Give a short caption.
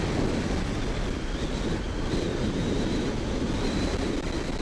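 Riding noise from a moving motorcycle: heavy wind rushing over the microphone, with the engine running underneath, steady throughout.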